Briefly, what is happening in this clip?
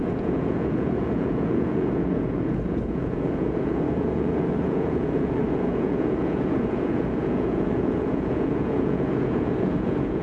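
Steady road noise of a car driving in city traffic: a low, even rumble of engine and tyres.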